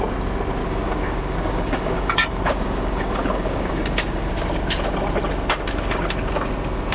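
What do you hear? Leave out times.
Steady low hum of a locomotive workshop, with scattered metallic knocks and clanks as steel locomotive driving wheelsets are pushed by hand along the rails.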